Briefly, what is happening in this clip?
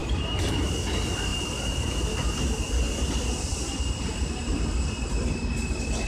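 New York City Subway trains running through an elevated station: a heavy steady rumble of wheels on rails.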